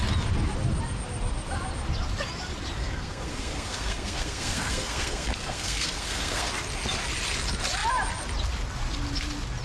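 Uneven low rumble of wind and handling noise on a phone's microphone, loudest at the start, with a faint short chirp about seven and a half seconds in.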